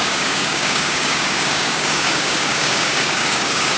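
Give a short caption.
PET bottle flake washing line running: a loud, steady rush of water and machine noise with a constant low motor hum underneath.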